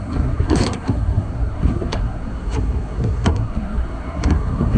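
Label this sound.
hand tool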